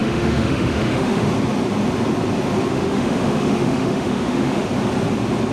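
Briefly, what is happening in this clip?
Indian Railways locomotive standing at a platform, its machinery running with a loud, steady drone that starts abruptly.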